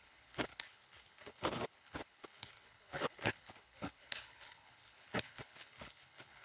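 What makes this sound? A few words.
volleyball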